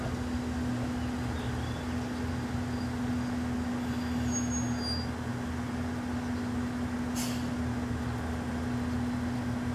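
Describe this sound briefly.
Trains idling at a station: a steady engine hum with one steady tone.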